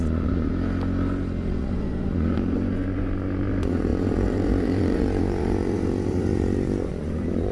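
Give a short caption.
Scooter engine running while riding.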